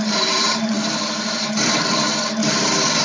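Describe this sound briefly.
A wood lathe switched on and running with a steady motor hum, while a hand-held gouge cuts a segmented glued-up wood blank: continuous rough scraping with frequent irregular sharp ticks as the shavings fly.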